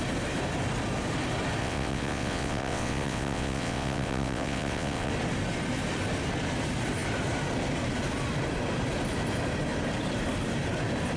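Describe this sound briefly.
Empty coal hopper cars of a CSX freight train rolling past close by: steel wheels on rail making a steady, loud rumble and rattle.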